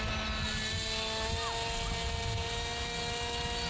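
Electric motor and propeller of a Bixler RC motor glider whining steadily, slowly fading as the plane climbs away, with wind rumbling on the microphone. Onlookers judge the plane short of motor power.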